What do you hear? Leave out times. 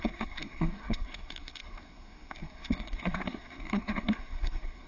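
Scrambling noise from a climber on a chained granite route, picked up by a head-mounted action camera: gloves and boots scraping and knocking on rock.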